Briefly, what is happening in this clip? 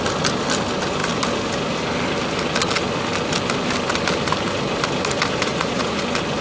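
Steady outdoor background hiss with faint, irregular ticks and clicks scattered through it.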